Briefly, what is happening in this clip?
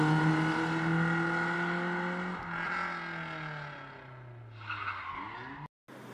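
BMW E46 rally car at full throttle on a special stage: the engine's pitch climbs through each gear and drops at every upshift, with tyre squeal as it slides through corners. The sound comes in several separate runs that cut off suddenly.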